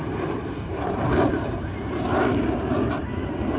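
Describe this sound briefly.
Fighter jet flying over.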